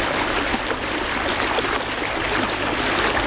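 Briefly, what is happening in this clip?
Steady wash of moving water, an even trickling rush.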